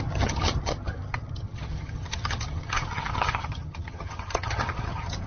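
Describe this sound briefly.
Dry freeze-dried tofu cubes tumbling out of a crinkling plastic bag into a plastic food tray: many small, quick clicks and rattles. A low rumble of road traffic runs underneath.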